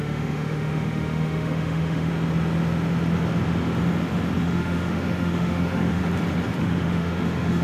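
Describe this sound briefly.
KTM 390 Duke's single-cylinder engine running steadily while the bike is ridden along the road, heard from the rider's helmet.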